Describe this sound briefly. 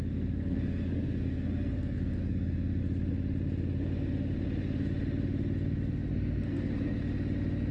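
Triumph Scrambler 900's parallel-twin engine running at a steady cruise, mixed with wind and road rush.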